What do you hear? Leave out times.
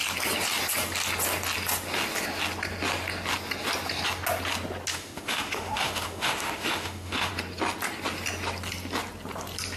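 Close-up eating sounds: a person chewing and crunching mouthfuls of rice, shredded cabbage and stewed beef tendon, with wet mouth clicks and several louder, longer bites.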